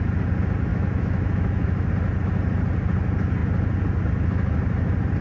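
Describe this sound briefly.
Panasonic top-loading washing machine in its spin cycle: the tub spinning at speed with a steady low motor hum.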